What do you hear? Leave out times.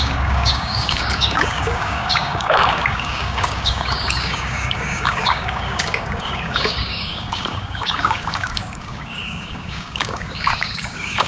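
Kayak on a river: faint water sloshing and trickling around the hull and paddle, scattered with many short high ticks and chirps.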